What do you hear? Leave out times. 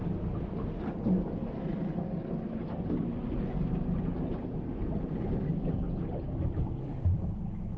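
A small boat's engine running with a steady low hum.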